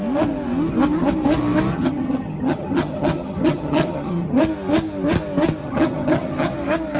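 Porsche 911 GT3's flat-six engine revved in quick throttle blips, its pitch jumping up and falling back over and over, faster toward the end. Loud and sharp-edged.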